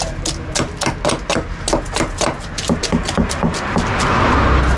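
Quick, repeated knife strokes scraping scales off a snakehead fish on a wooden block, each stroke a sharp scrape at about three a second. A steadier rushing noise takes over near the end.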